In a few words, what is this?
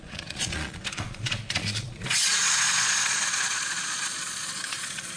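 toy car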